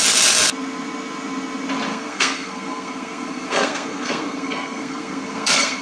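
Wire-feed (MIG) welder arc crackling steadily during a tack weld on steel, cutting off suddenly about half a second in. Then three faint knocks follow as the welded steel frame is handled.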